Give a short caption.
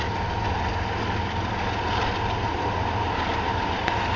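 Union Pacific freight train rolling past, with a steady rumble and clatter of freight-car wheels on the rails.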